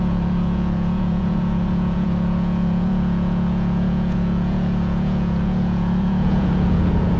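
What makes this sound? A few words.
UTV engine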